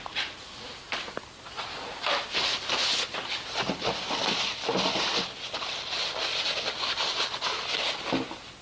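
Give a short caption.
Handling of a metal bypass oil filter housing as its cap is loosened with a spanner tool and the parts are set down: scattered clicks and knocks of metal on plastic.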